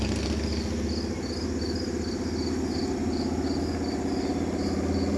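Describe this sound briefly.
Insects chirping in a steady pulsing rhythm.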